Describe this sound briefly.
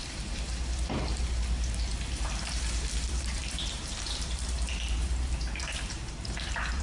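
Batter-coated perilla leaves deep-frying in a small pan of hot oil.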